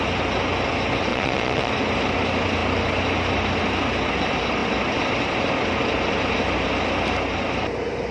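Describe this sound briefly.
A bus horn sounding a run of about six quick toots.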